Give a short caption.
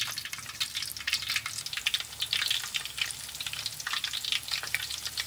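Dry flattened rice flakes rustling and crackling as fingers press and turn coated chicken feet in them, a dense, steady crackle.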